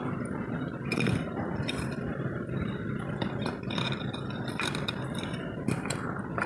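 Steady outdoor background hiss with two sharp wooden knocks, one about a second in and a louder-ringing one nearly five seconds in, and a softer knock just before six seconds: small wooden blocks being handled and knocked against each other as they are laid together.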